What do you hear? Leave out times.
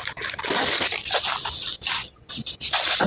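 A few sparse, soft crunchy clicks.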